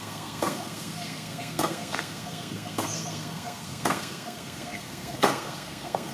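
Macaques eating ripe mango: irregular sharp clicks and smacks of chewing and lip-smacking, roughly one a second.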